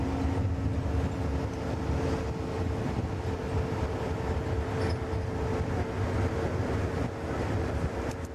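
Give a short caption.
Volvo bus heard from inside while cruising at speed.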